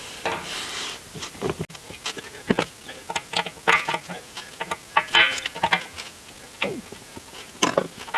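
Steel wrench clinking and scraping on a nut and pipe fitting at a tank's drain: a string of irregular sharp metal clicks and taps, the loudest about two and a half seconds in and again a little over five seconds in.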